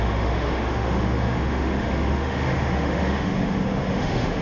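Wind buffeting the microphone: a loud, steady rumble and hiss, the deepest part of the rumble falling away about three and a half seconds in.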